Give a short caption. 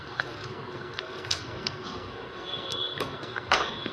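Scattered light clicks and snips from fabric scissors cutting and handling checked cotton cloth, with a few sharper clicks standing out.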